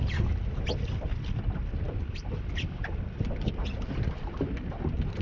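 Wind rumbling on the microphone over a small boat on choppy water, with irregular sharp slaps and splashes of water around the hull.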